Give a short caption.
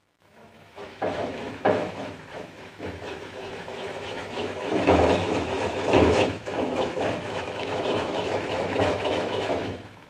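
Wooden spatula stirring and scraping semolina as it roasts in a steel kadai.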